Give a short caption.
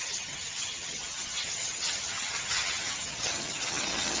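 Steady rain hiss.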